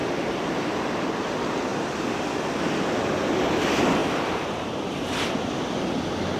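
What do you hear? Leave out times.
Surf breaking and washing up the beach.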